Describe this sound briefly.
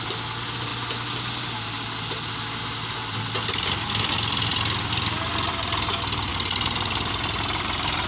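Sonalika tractor's diesel engine running steadily.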